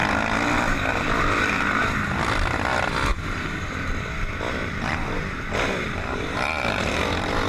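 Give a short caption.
Dirt bike engine revving up and down through the gears while riding a motocross track, heard close from the rider's helmet.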